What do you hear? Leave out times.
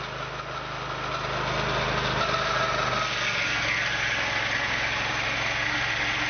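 Timberline 4410 portable sawmill at work: its 30 hp Kohler gas engine runs steadily under load while the circular edger blades saw through a log, cutting a board.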